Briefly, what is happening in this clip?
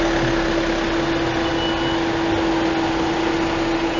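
Citroën Jumper van running as it manoeuvres.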